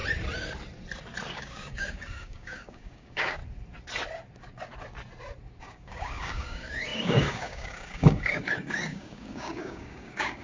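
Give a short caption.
ARRMA Outcast 6S RC monster truck's brushless electric motor and drivetrain whining up and down in pitch as it accelerates and slows across grass.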